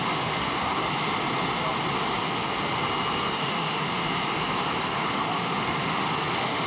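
Jet engines of the Blue Angels' F/A-18 Hornets running steadily while the jets stand in line on the ramp: an even roar with steady high-pitched whines on top.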